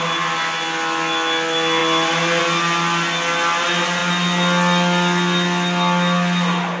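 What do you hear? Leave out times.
Small spherical caged drone hovering, its electric rotor giving a steady pitched hum.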